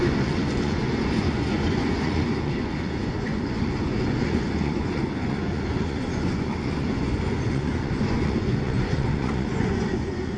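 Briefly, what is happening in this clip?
Container freight train rolling through at close range.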